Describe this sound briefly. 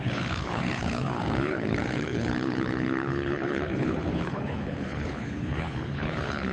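Motocross dirt-bike engines revving hard as the bikes race round the track, the pitch repeatedly climbing and dropping as the riders open and close the throttle.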